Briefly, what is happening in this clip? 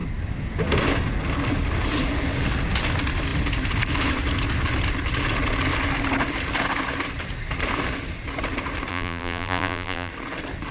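Mountain bike rolling fast down a downhill trail.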